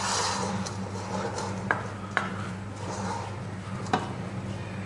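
Wooden spoon mashing steamed sweet potato and taro in a stainless steel pot: a continuous soft scraping and stirring, with three sharp knocks of the spoon against the pot, two close together about two seconds in and one near four seconds.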